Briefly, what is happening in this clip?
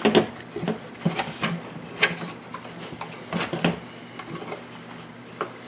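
Hard plastic parts of a Husqvarna 562 XP chainsaw knocking and clicking against each other and the saw body as the top handle cover is handled and fitted over the engine.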